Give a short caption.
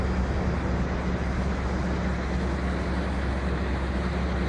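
Steady wash of breaking surf with wind rumbling on the microphone, a constant low drone underneath.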